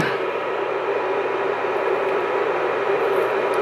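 Steady fan hum and hiss with a few faint, steady high tones from a Z Potter induction heating plate running while it warms a blush compact to loosen the pan's glue.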